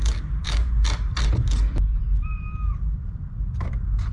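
Hand body reamer twisting into a polycarbonate (Lexan) RC car body: a run of short scraping strokes, then a brief thin squeak about two and a half seconds in.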